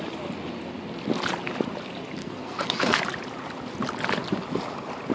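Small sea waves lapping and splashing against a stone seawall: a steady wash of water broken by a few louder splashes, the biggest about two and a half seconds in.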